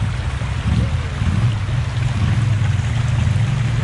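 A side-by-side UTV's engine runs with a low, uneven drone as the machine crawls over rocks in a shallow river, over the steady rush of small rapids.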